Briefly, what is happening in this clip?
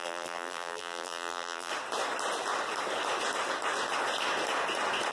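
Audience applauding: a steady run of many overlapping hand claps.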